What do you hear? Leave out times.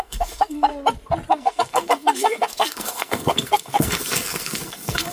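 Chickens clucking in quick runs of short repeated notes, with a few sharp knocks and thumps among them.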